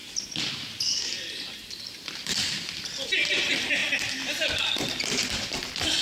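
Futsal ball kicked and bouncing on a hardwood gym floor, with sneakers squeaking and echo in the large hall. Sharp kicks come about half a second in, at about two and a half seconds, and in a quick run near the end, with players' voices between them.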